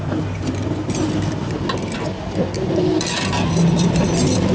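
Fluid poured from a bottle splashing over steel automatic-transmission clutch plates as hands rinse and turn them, with light metallic clinks of the plates against each other. The splashing gets denser about three seconds in, over a steady low hum.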